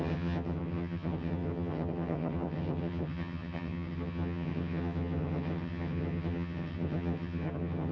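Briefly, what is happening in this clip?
An oncoming diesel-hauled express of LHB coaches passes close by on the adjacent track, with heavy wheel-and-rail rumble, clatter and rushing air.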